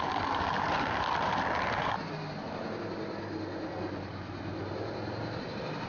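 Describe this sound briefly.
H0-scale model trains running on a layout, with the hum of their electric motors and their wheels clattering over the rail joints.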